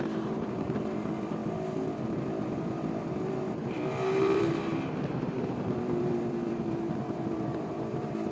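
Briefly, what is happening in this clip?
Motorcycle engine running while riding, with wind and road noise.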